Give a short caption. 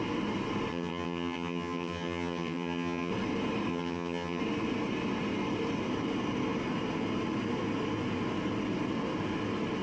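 A steady, loud mechanical running noise with a constant hum.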